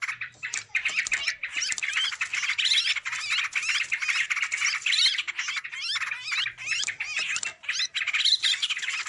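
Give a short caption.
Yellow-vented bulbuls (trucukan) chattering noisily, many calls overlapping without a break.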